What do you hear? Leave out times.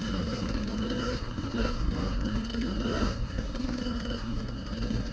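Enduro motorcycle engine running on a trail ride, revving up and falling back again and again as the throttle opens and closes, with a few sharp knocks along the way.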